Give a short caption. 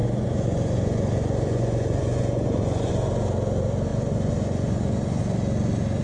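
Small petrol engine of a cylinder (reel) lawn mower running at a steady speed while mowing.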